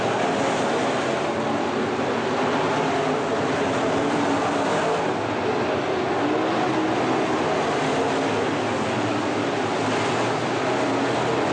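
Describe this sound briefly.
A pack of IMCA Modified dirt-track race cars at racing speed, their V8 engines running loud and steady, the engine notes rising and falling as the cars go around the track.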